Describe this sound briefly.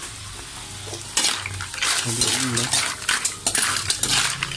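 Metal ladle stirring mussels in a metal wok, the shells clattering and the ladle scraping and knocking against the pan in a dense run of clicks.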